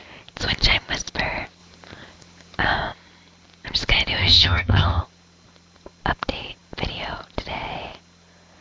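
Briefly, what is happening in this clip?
A person whispering in short phrases with pauses between them.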